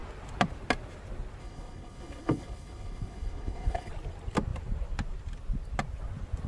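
Small wooden boat being poled through shallow water with a bamboo pole: a low steady rumble with about six short sharp knocks and splashes as the pole works in the water and against the boat.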